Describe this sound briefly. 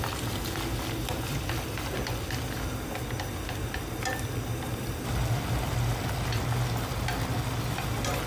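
Instant noodles and rice cakes simmering in broth and sauce in a stainless steel frying pan, a steady sizzling hiss with a dozen or so light, sharp clicks and taps scattered through it.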